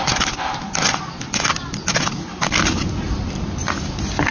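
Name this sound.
spoon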